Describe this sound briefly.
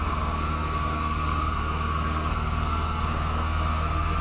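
Cessna 150's four-cylinder Continental O-200 engine and propeller in flight, a steady, unchanging drone heard inside the cockpit, mixed with the hiss of rushing air.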